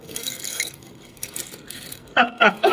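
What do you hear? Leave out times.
Plastic press-on nail tips clattering and rustling against each other and the glass as a hand stirs and pushes them down into a glass jar.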